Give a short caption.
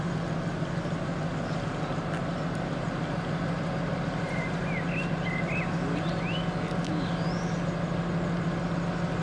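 An ST44 (Soviet M62) diesel locomotive's two-stroke V12 engine idling steadily while the locomotive stands at a signal.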